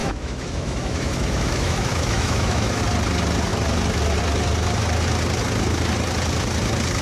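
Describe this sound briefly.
A 1941 Farmall H tractor's four-cylinder engine running and driving a Gehl PTO corn chopper and blower, a loud, steady mechanical noise.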